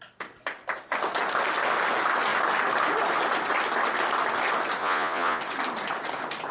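Audience applauding: a few scattered claps at first, swelling into full applause within about a second, then slowly thinning toward the end.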